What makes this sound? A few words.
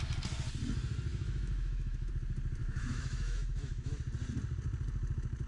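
dirt bike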